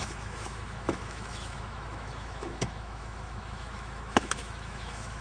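Burning manuka wood on a hangi fire popping now and then, with about five sharp snaps over a steady low rumble.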